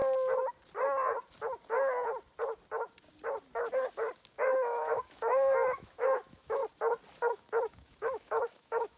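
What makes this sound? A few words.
beagle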